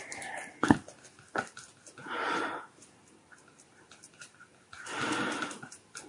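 A person breathing slowly, two long breaths about three seconds apart, with a sharp click about half a second in.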